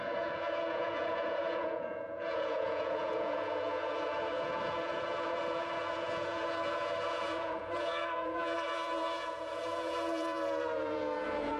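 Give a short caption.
Multi-tone air horn of an approaching VIA Rail EMD F40PH-2D diesel locomotive sounding long blasts, growing much louder as the train closes in at speed.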